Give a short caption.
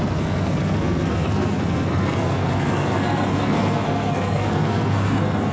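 Heavy military vehicles on the move, their engines running steadily under a constant loud noise.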